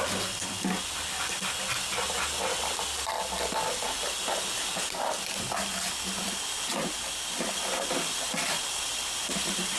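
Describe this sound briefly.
Border collie puppies playing on wet paving: a few short puppy barks among scattered knocks, taps and scrapes as they nose and mouth things on the slabs.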